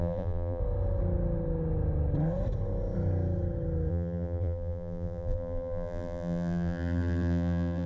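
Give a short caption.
2019 Maserati Levante GranSport's twin-turbo 3.0-litre V6 accelerating hard through the gears, its pitch rising through each gear and dropping at every shift. Heard first inside the cabin.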